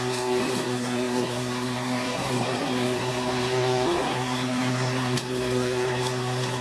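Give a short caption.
Black & Decker MM1800 18-inch, 12-amp corded electric lawn mower running steadily as it is pushed across grass: an even motor hum of several steady tones over a constant hiss.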